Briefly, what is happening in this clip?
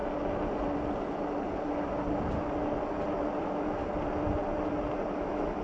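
Engwe Engine Pro e-bike rolling downhill at about 16 mph with its direct-drive hub motor regenerating: a steady hum with a constant tone over tyre and wind noise.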